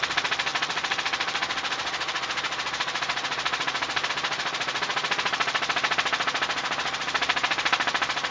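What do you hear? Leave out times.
Rotor chop of a news helicopter heard from on board, a steady, rapid chopping.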